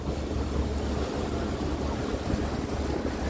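A tour boat's engine running steadily under way, a low drone, with wind on the microphone.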